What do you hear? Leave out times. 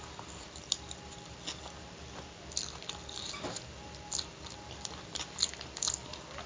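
Close-miked biting and chewing of a chicken roll, with many small irregular mouth clicks, over a faint steady hum.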